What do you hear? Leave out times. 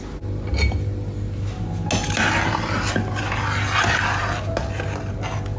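Rice tipped into a stainless steel stockpot of boiling broth and stirred in with a metal spoon: swishing, scraping and clinks of metal on metal.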